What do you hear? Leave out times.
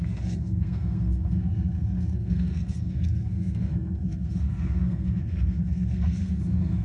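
Hands squeezing and crumbling powdery reformed cornstarch gym chalk: soft, continuous squeaky crunching and crumbling, over a steady low rumble.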